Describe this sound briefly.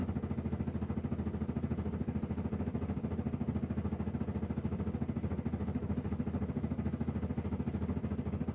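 Front-loading washing machines on their final high-speed spin.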